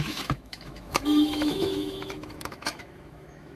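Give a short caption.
Handling noise at a repair bench.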